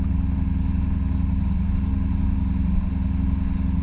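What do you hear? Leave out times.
Surface-drive mud motor on a duck boat running steadily at speed, a loud even engine drone.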